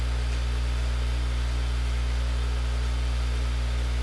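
Steady low electrical hum with a faint even hiss in the microphone signal, unchanging throughout; no other sound stands out.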